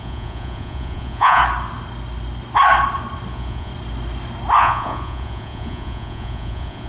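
A dog barking three times, single short barks about one and a half seconds in, near three seconds and near five seconds, over a faint steady hum.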